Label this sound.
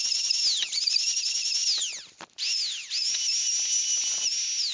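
power planer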